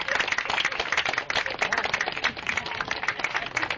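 A small group of people applauding, many quick, overlapping hand claps.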